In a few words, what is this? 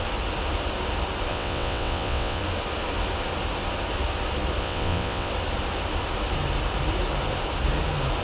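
room tone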